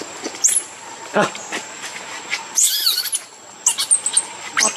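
Baby pig-tailed macaques squeaking while they play-fight: several short high-pitched squeaks and one longer squeal about three seconds in that falls in pitch, with a low grunt near the end.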